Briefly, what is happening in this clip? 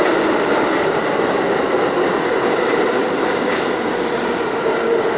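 New York City subway G train pulling into the station alongside the platform, its wheels and motors running loud with a steady whine. The train slows toward a stop and the noise fades.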